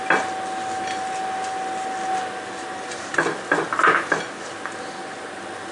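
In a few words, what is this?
dishes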